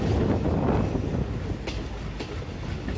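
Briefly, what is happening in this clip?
Passenger coaches rolling past at speed.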